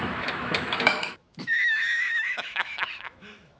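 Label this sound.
laughter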